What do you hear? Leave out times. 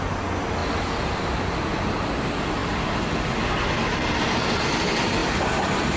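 Steady city traffic rumble.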